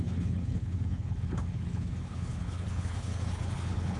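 Dodge Ram 1500's 5.7 Hemi V8 idling steadily with the air conditioning on. One sharp click about one and a half seconds in.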